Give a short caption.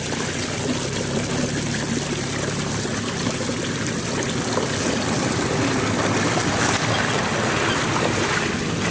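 Small stream splashing and trickling over rocks close by, steady throughout, with the low running of an off-road SUV's engine as it crawls down the rocky creek bed.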